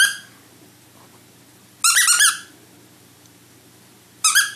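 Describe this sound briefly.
Squeaker in a plush elephant toy squeezed in quick runs.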